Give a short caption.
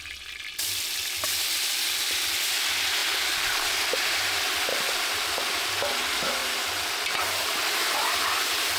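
Hot cooking oil crackling and popping in a large pot.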